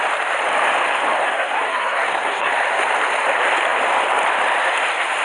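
Sea surf washing and churning over shore rocks, a steady rushing hiss, with one short click about two seconds in.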